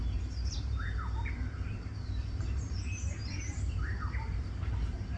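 Small birds chirping in a tree: scattered short calls, several sliding down in pitch, with a quick high twittering about halfway through, over a low steady rumble.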